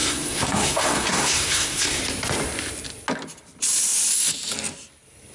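Brass quick-connect coupler on a compressed-air hose snapped onto the air inlet of a Hypertherm Powermax 45 plasma cutter: a sudden sharp hiss of escaping air lasting well under a second, about three and a half seconds in, cut off as the coupling seats. Before it come light handling clicks and rustling.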